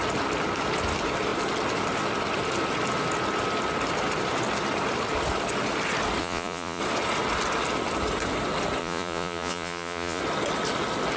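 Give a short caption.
Sauce simmering and bubbling around tuna steaks in a nonstick wok, with a thin steady whine.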